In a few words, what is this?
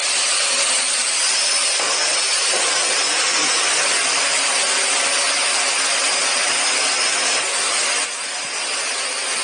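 drone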